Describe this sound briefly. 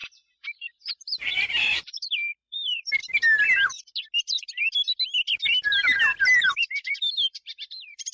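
Recorded bird-call track mixing the songs of the Eurasian golden oriole and fig-bird warblers.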